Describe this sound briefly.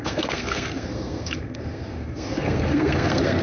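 Kayak paddle dipping and pulling through calm water from an inflatable kayak, with water swishing and dripping and a few light knocks.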